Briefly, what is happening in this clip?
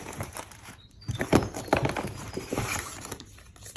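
Paper and craft supplies rustling and crinkling as they are rummaged through, with scattered light taps and a few sharper knocks.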